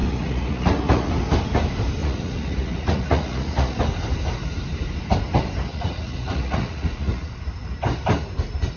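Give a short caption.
JR electric commuter train pulling out of the station.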